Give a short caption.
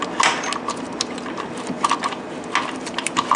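Small, irregular metal clicks and clinks, a few ringing briefly, as a bolt and a drive-belt tensioner are handled and fitted by hand on an engine.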